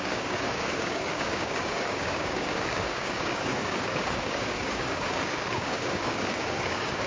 Fontaine Square Marcel-Rajman - Rue de la Roquette
Square Marcel-Rajman, fontaine à 3 étages, square de la Roquette - Paris